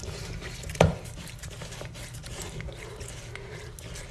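Handling noise as a towel is pressed around a toilet's just-disconnected water supply line and the line is gripped by hand: scattered small clicks and rubbing, with one sharp knock about a second in.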